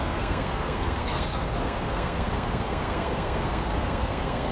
Dzierżążno, Polska - Autumn in the woods
Early autumn in the woods near the place where my family lives. Recorded during an sunday stroll. Recorded with Zoom H2n.
Dzierżążno, Poland, 12 October 2014